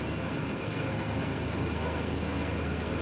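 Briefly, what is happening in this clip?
A 1994 Subaru Sambar's small 658 cc four-cylinder engine running at a slightly raised idle with a steady low hum, heard from inside the cab. The air-conditioning blower pushes air through the dash vents with an even hiss.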